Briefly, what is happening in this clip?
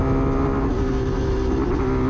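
Kawasaki 500 twin motorcycle engine heard from the rider's seat while riding on the road.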